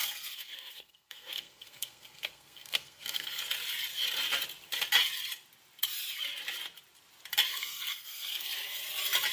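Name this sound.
spatula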